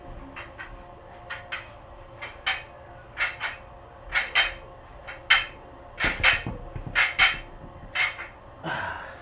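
A man's short, forceful breaths through the mouth while exerting through a dumbbell set, often in quick pairs about once a second and louder in the second half, over a faint steady hum.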